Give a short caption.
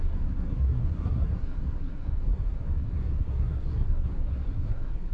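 Double-decker diesel bus heard from inside on its upper deck: the engine runs steadily.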